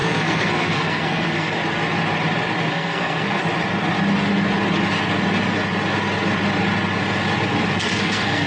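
Several electric cooling fans running in a room: a steady rush of air with faint steady motor hum tones, and a few faint ticks near the end.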